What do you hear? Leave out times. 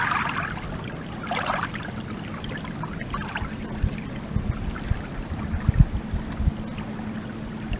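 Lake water splashing and lapping against the hull of a moving boat in irregular surges.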